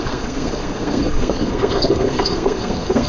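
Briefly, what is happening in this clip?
Bicycle rolling over a wooden plank boardwalk.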